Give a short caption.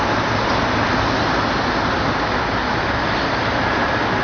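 Steady low engine rumble with a constant hum, holding level without a clear rise or fall.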